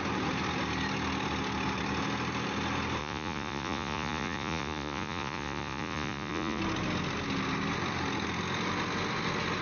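Diesel tractor engines running steadily; the nearer one is a Sonalika Supreme DI-50 RX.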